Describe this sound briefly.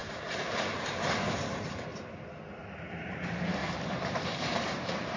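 Excavator demolishing a building.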